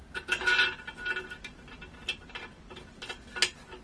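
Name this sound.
metal parts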